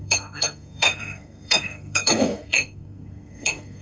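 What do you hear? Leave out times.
A metal utensil clinking and scraping against a glazed ceramic bowl while scooping couscous, in quick runs of sharp clicks.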